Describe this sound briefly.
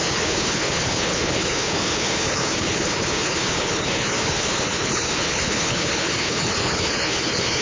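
Engine-driven table circular saw ripping a timber into a beam: the engine runs steadily under a high hiss of the blade cutting through the wood.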